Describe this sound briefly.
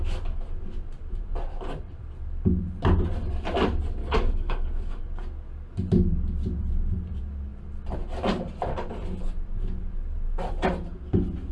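Cards and boxes being handled on a tabletop: irregular knocks, taps and rubbing.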